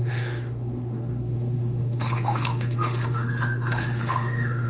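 Water poured from a glass measuring cup into a glass mixing bowl of peanut-butter sauce, trickling and dripping, over a steady low hum.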